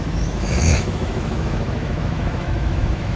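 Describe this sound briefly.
Vehicle engine idling in a steady low hum, heard from inside the car's cabin.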